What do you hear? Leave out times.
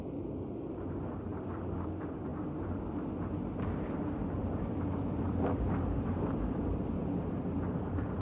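Piston aircraft engines droning steadily.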